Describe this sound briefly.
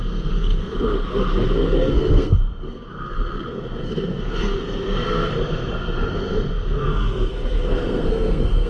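Yamaha YZ250 two-stroke motocross bike's engine revving hard through the gears, heard onboard, its pitch climbing again and again as the throttle opens.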